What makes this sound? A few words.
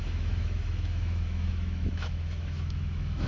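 vehicle engine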